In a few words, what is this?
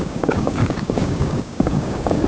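footsteps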